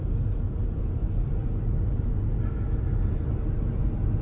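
Steady low rumble of engine and tyre noise inside a Ford Flex's cabin while it is driven at highway speed.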